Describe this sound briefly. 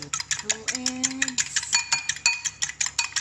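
Eggs being beaten in a bowl with a metal utensil.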